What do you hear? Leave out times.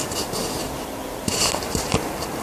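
Scratchy rustling with irregular small clicks and taps, coming and going in loose clusters.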